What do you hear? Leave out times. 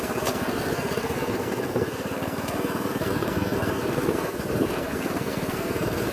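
A vehicle's engine running steadily while riding along a bumpy dirt track, with road and wind noise and a few short knocks.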